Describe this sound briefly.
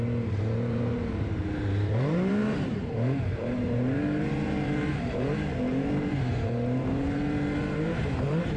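Arctic Cat snowmobile engine running under way, its pitch rising and falling again and again as the throttle is opened and eased off.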